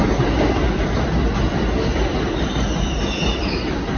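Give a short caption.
An R160 subway train running into the station along the platform.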